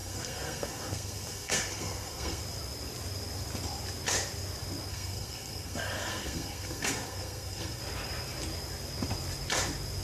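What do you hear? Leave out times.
Hand-release push-ups on a tile floor.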